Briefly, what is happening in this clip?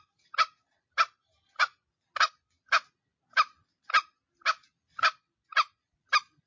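Green junglefowl calling.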